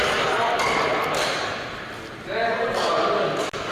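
Indistinct speech in a large hall, quieter than the surrounding coaching talk, with footsteps on a wooden court floor and a single sharp click near the end.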